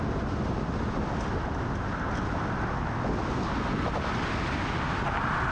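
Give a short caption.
Steady rumble of a car driving in traffic: engine and tyre road noise, mostly low-pitched.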